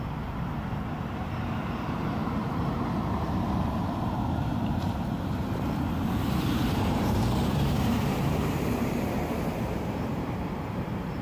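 Steady outdoor background noise with a vehicle passing, swelling to its loudest with a tyre hiss around six and a half to seven and a half seconds in and then fading.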